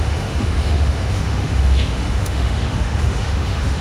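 Outdoor ambience: a steady low rumble with a few short, high, falling bird chirps scattered through it.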